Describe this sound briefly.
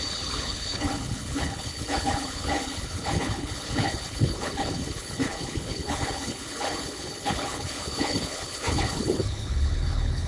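Ol49 steam locomotive coming into the station with its passenger train, rail clicks and steam hissing.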